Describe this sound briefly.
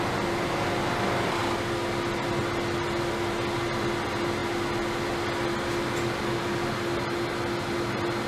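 Lathe running a soft cloth buffing mop against a wooden platter, a steady whir with a constant hum, mixed with the fan of a powered face-shield respirator. The noise swells slightly at times as the wood is pressed to the mop.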